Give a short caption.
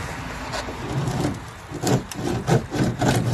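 Homemade bow saw, a steel blade held in a bent stick frame by key rings and hose clamps, cutting through a dead branch.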